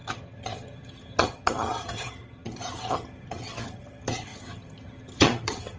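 A spatula stirring onions, tomatoes and spices in a nonstick pan: irregular scrapes and knocks against the pan, the sharpest about five seconds in, over a steady low hum.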